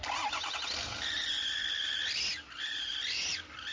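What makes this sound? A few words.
diesel engine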